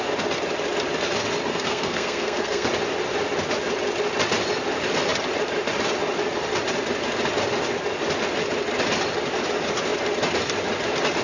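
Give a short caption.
Railroad motorcar (speeder) running along the track, heard from inside its cab: a steady engine drone with wheels clattering over the rails.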